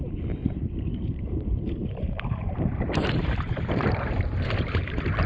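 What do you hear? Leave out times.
Choppy lake water sloshing and splashing around a camera held at the surface, with wind buffeting the microphone.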